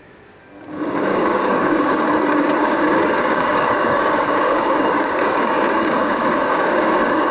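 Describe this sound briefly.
G-scale model train running on its garden track: a steady mechanical running sound with a motor hum and wheel rattle.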